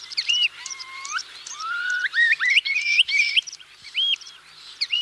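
Common starling singing: a run of whistles and clicks with mimicked curlew and oystercatcher calls. Rising whistled glides repeat through the middle, and short arched whistles come near the start, about half a second in, and near the end.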